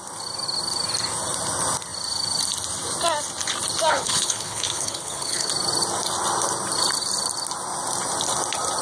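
Insects chirping outdoors in short high trills, about one every second, over a faint low hiss. Two short falling calls sound about three and four seconds in.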